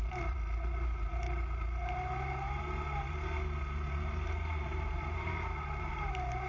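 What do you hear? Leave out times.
Honda 250cc quad's engine running as it is ridden over rough, snowy ground, its note shifting up and down a few times with the throttle, with scattered clicks and clatter from the bumpy ride.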